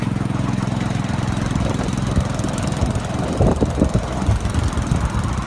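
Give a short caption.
Small engine of a 7¼-inch gauge miniature railway locomotive running steadily while the train travels, with a constant low hum and wheels clicking on the rails.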